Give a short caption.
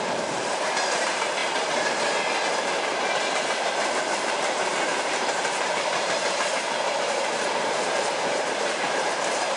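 Long freight train of tank cars, boxcars and enclosed car-carrier wagons rolling past: a steady, loud noise of steel wheels running on the rails.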